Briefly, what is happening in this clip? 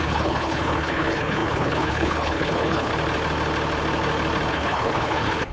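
Cummins 6BT 12-valve inline-six diesel in a Dresser 515 wheel loader starting up and settling into a steady idle, its starter now working on freshly replaced starter solenoids.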